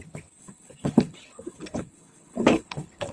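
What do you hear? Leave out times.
Footsteps on a weathered wooden plank boardwalk.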